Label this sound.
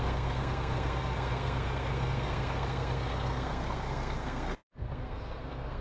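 truck engine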